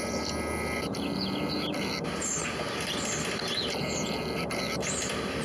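Outdoor background noise with a few faint, high bird chirps scattered through it.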